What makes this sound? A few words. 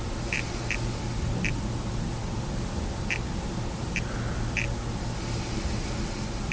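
room tone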